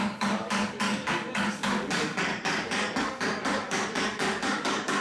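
A hammer striking repeatedly in quick, even blows, about five a second.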